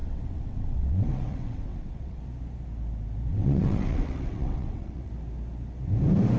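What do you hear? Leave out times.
2016 BMW X5 50i's twin-turbo 4.4-litre V8 idling in Park, heard from inside the cabin. It is given three short throttle blips, each rising and falling back to idle.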